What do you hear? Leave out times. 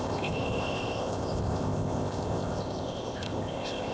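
Small birds calling now and then.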